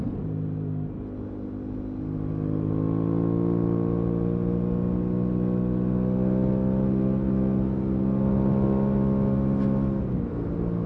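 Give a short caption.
Aprilia Tuono 660's 659 cc parallel-twin engine under way, heard from the rider's seat.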